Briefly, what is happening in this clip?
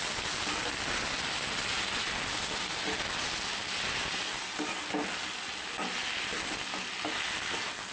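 Okra and capsicum sizzling in hot oil in a nonstick kadai as they are stirred and tossed with a metal slotted spatula.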